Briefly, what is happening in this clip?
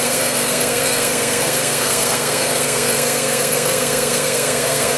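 A small engine running steadily.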